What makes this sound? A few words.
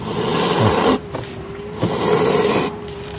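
cat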